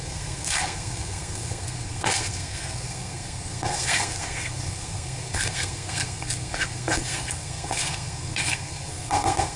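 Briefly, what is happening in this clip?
Thick nugget dough being scraped out of a plastic bowl into a stainless steel bowl with a spatula.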